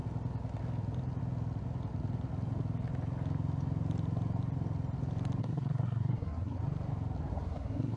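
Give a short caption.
Honda CB150R motorcycle's single-cylinder engine running while riding, its note swelling and easing, with a few light rattles.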